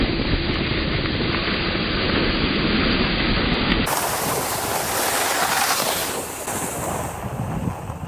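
Wind rushing over the microphone in open country, a steady noisy roar with low buffeting. About four seconds in, the sound changes abruptly to a thinner hiss that fades off.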